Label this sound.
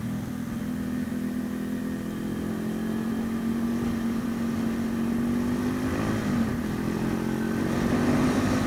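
motorcycle engine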